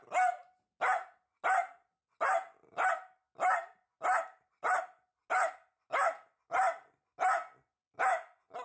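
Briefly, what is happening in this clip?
Piebald dachshund barking at its owner to demand attention: a few scattered barks.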